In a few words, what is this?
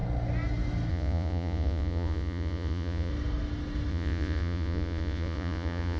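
machine hum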